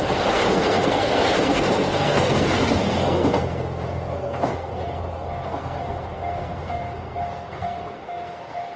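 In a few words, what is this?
train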